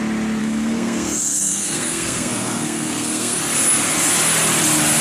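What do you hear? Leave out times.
Modified pulling tractor's engine running hard as it pulls the weight sled down the track.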